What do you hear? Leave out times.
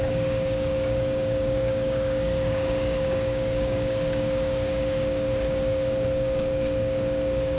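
A steady pure drone tone, unchanging and faint, with weaker steady tones below and above it: a sustained background tone track.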